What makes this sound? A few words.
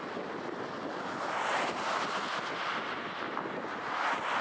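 wind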